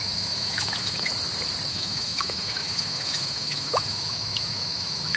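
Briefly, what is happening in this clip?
Steady high-pitched chorus of crickets and other insects over the low trickle of a small creek.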